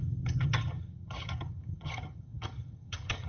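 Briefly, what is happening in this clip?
Hand socket ratchet clicking as it tightens intake manifold bolts, in separate sharp clicks at uneven spacing rather than a steady run.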